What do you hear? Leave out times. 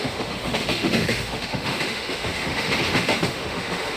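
Passenger train running at speed, heard from on board: a steady rumble with wheels clattering over rail joints.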